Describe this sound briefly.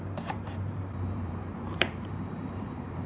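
A knife slicing king oyster and shiitake mushrooms on a bamboo cutting board.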